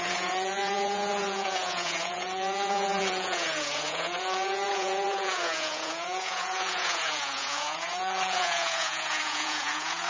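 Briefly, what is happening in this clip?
Corded electric string trimmer running while cutting grass and weeds, its motor whine dipping in pitch again and again as the line bogs down in the growth and recovering.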